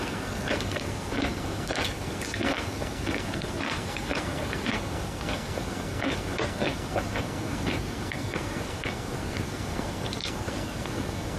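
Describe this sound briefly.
Close-miked eating of a vegan chocolate peanut butter ice cream sundae: chewing with irregular wet mouth clicks and smacks, and occasional taps of a metal spoon against a glass bowl.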